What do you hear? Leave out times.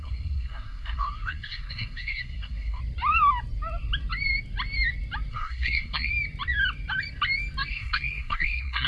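A chorus of coyotes yipping and howling: many short, high yips that sweep up and drop, overlapping with no break, over a steady low rumble.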